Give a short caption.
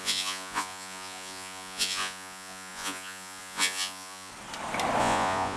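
Busy street ambience: a motor vehicle engine running past.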